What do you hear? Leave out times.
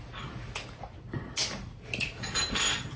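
Cooked lobster tail shells being cracked and pulled apart by hand.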